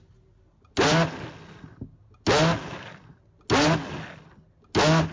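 Countertop blender pulsed four times, about once every second and a quarter, mixing thick muffin batter. Each pulse cuts in suddenly at full loudness and dies away within about a second.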